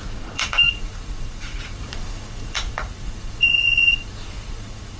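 Infrared forehead thermometer beeping: a short beep about half a second in, then a longer beep about three and a half seconds in as it shows its reading of 36.8 °C. A few soft plastic clicks come from handling it.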